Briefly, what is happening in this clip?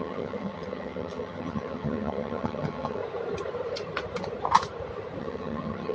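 Tabletop handling sounds.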